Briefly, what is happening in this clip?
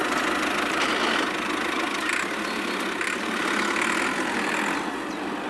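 Small motor and gearbox of a DIY mini tractor running under load, a steady gritty whirring.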